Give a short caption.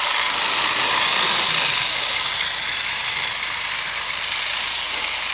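Battery-powered toy train running around a small circular track.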